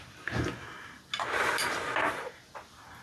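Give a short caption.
Chopsticks clicking lightly against ceramic bowls and a pan while eating, with soft chewing.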